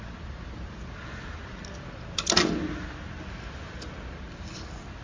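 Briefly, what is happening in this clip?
Small plastic clicks and knocks as a HIFU cartridge and its plug are handled and set down on a hard surface.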